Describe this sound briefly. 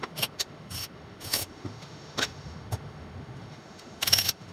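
Metal parts of a CAV diesel fuel injection pump clinking and tapping as it is taken apart by hand.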